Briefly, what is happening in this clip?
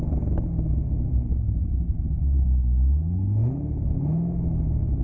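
Chevrolet Corvette C6 Z06's 7.0-litre LS7 V8 revving hard several times, each time climbing quickly in pitch and falling back.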